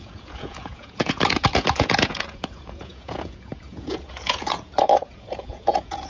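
Hard objects clattering: a burst of rapid clicks and rattles about a second in, then scattered sharp knocks.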